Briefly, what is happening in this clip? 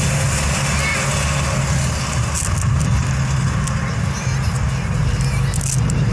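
Outdoor street ambience.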